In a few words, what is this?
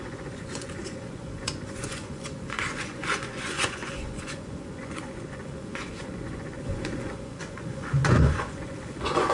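paper rustling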